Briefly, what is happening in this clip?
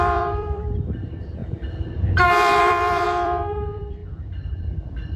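Train horn sounding a series of long blasts.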